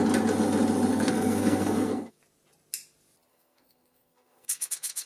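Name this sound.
drill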